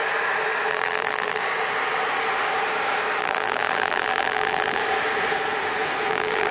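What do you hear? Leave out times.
Electric-hauled passenger train passing: a steady rolling rumble of coach wheels on the rails, with several held tones above it. It eases off slowly as the last coaches go by.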